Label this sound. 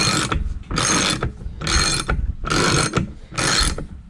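ratchet wrench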